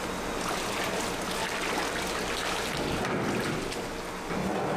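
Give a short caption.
Tteokbokki cooking on an iron griddle: a steady sizzling hiss over a low hum.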